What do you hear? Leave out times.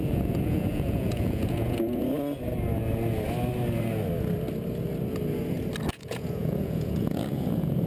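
Motocross bike engine running hard and revving, heard close from a helmet camera.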